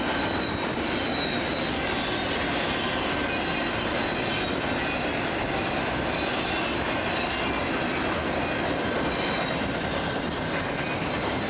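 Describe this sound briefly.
Double-stack intermodal container train's well cars rolling past: loud, steady noise of steel wheels running on the rails.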